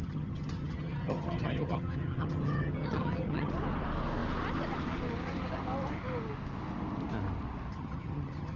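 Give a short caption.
Road traffic.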